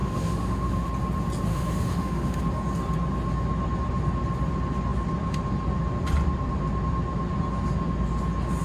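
Passenger-cabin sound of the Odakyu 50000-series VSE Romancecar running slowly into the station: a steady low rumble with a thin, steady high-pitched hum over it and a few light clicks. A single low thump comes about six seconds in.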